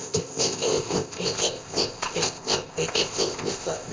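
Young pet pigs grunting in a quick series of short grunts, about three or four a second.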